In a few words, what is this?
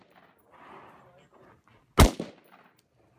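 gunshot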